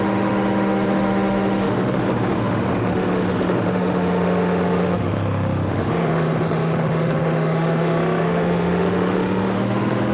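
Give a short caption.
Motorcycle engine running hard on a race circuit, its pitch climbing steadily through the revs and dropping suddenly at each gear change.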